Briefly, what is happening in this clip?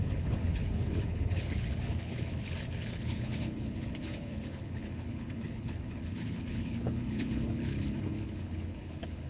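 Car cabin noise while driving in rain: a steady low rumble of engine and tyres on a wet road, with many small ticks of raindrops on the windscreen.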